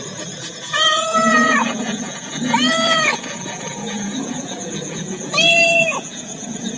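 A cat meowing three times, drawn-out calls that rise and fall in pitch, the first the longest.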